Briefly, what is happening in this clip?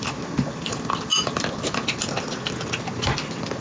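Two people eating at a table: spoons clinking against glass cups, chewing and sipping. Small clicks are scattered throughout.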